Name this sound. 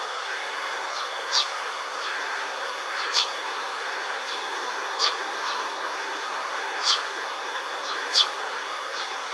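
sparrow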